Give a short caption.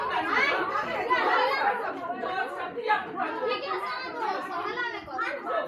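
Several people talking at once: continuous, overlapping chatter with no single clear voice.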